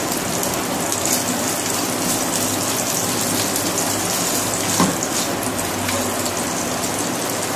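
Sliced onions and whole spices sizzling in hot oil in a non-stick pan, a steady crackling fry. One sharp knock about halfway through.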